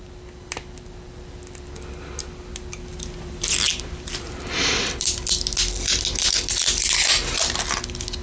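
Product packaging torn open and crinkled by hand, starting about three and a half seconds in as a quick run of sharp tearing and crinkling crackles that lasts some five seconds.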